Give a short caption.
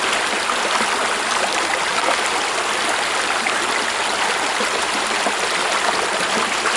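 Shallow stream flowing over rocks and pebbles: a steady, even rush of running water.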